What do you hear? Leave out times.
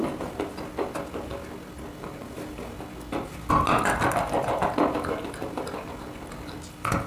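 A chunk of dry chalk bitten and chewed close to a clip-on microphone.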